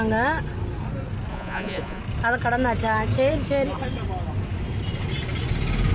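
Several people talking and calling out over the steady low hum of a car's engine, heard from inside the car as it creeps through traffic.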